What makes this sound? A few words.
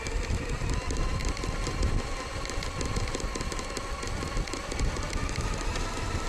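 RC truck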